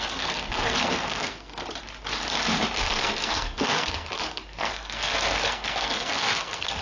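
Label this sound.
plastic bag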